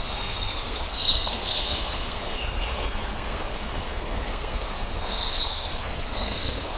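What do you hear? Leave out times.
Woodland ambience: birds chirping in short, high-pitched calls scattered through, over a steady low background noise.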